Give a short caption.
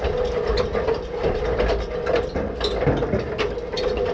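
Old reel-type rock picker at work: its rotating steel tine reel clatters.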